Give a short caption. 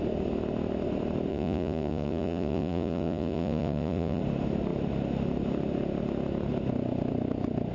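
Dual-sport motorcycle engine running steadily under throttle, its pitch shifting a little, with tyre and gravel noise from a rough dirt road.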